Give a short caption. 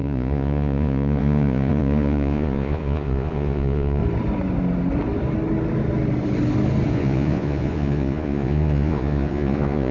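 Small motorboat's engine running under way, its pitch rising and falling as the throttle changes, with wind on the microphone.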